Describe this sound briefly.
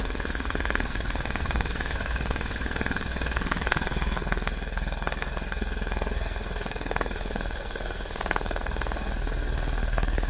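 Helicopter rotor and turbine heard from inside the cabin with the door open: a steady high turbine whine over a heavy rotor rumble.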